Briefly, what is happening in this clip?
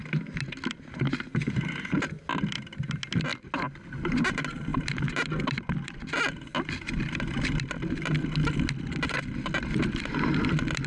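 Mountain bike ridden fast over a rough grassy and dirt trail, recorded by a GoPro on the bike: rattles and knocks from the bike over bumps, over a rumble of tyres and wind.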